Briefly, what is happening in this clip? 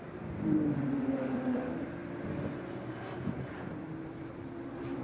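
Racing car engines running at speed on a circuit, their pitch rising and falling as the cars pass.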